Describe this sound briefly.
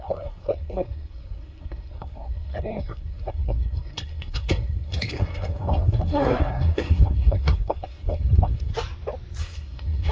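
A flock of backyard chickens clucking while they feed, with scattered sharp clicks and rustles over a steady low rumble.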